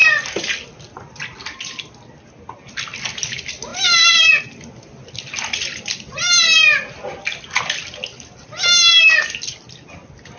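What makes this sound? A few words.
kitten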